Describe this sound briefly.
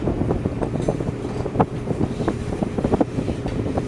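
Longline fishing vessel's deck machinery and engine running steadily, with wind on the microphone and many irregular clicks and knocks from crew working gear at the rail.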